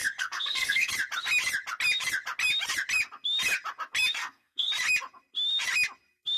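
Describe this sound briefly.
Grey francolin calling.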